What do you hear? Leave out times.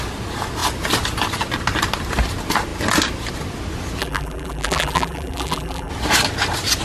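Paper banknotes handled and sorted by hand.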